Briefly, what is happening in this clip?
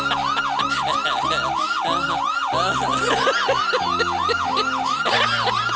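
Fake police siren played as a prank, in rapid yelp mode.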